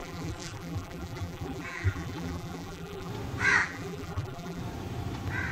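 A bird calling: four short calls about two seconds apart, the third the loudest, over a steady low background rumble.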